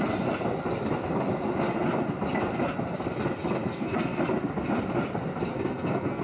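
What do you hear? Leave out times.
Passenger train hauled by a CC206 diesel locomotive rolling past: the coaches' wheels clatter over the rail joints in many quick clicks.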